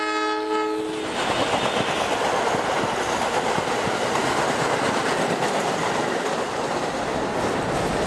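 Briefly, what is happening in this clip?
Staten Island Railway R44 subway train approaching and running past.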